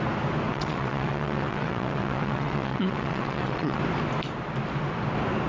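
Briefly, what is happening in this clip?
Steady background hum and hiss of outdoor ambience.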